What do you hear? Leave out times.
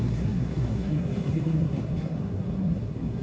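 A motor vehicle engine running continuously.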